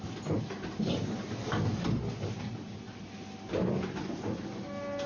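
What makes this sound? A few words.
knocks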